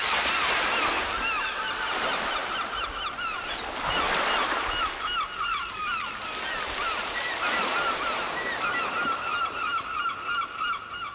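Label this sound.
waves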